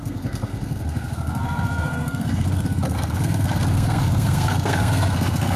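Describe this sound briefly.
Motorcycle engine labouring up a steep hill road, its low pulsing beat growing gradually louder: the bike is struggling on the climb.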